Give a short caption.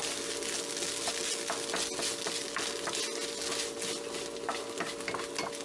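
Ground pork filling frying in a nonstick pan, sizzling while a wooden spatula stirs it, with frequent taps and scrapes of the spatula against the pan. A steady hum runs underneath.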